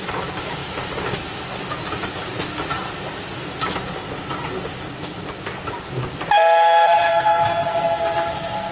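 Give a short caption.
GWR 2251 Class 0-6-0 steam locomotive No. 3205 passing with a train of coaches.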